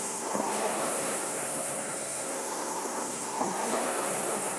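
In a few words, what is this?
rowing machine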